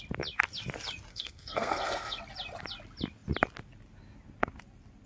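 A bird calling a fast run of about a dozen short, high, falling notes, roughly three or four a second, which then stops. About one and a half seconds in there is a brief rush of noise, and a few sharp clicks are scattered through.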